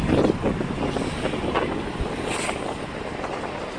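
Wind buffeting the microphone of a moving car, over low road and engine rumble, fading gradually. A small knock sounds about two seconds in.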